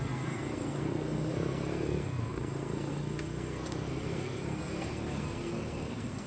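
Steady low drone of a motor engine running in the background, swelling briefly about one and a half seconds in, with a faint thin high whine above it.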